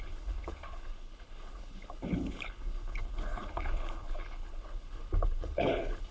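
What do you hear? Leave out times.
Underwater water noise from a diver moving with a roller speargun.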